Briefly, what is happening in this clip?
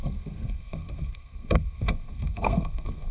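Scattered knocks and clatter on a plastic fishing kayak as a just-landed bass and the rod are handled aboard, over a steady low rumble.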